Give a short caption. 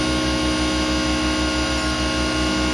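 Electric-over-hydraulic boat lift's pump motor running steadily as it raises the loaded platform: an even hum with a fast low pulsing.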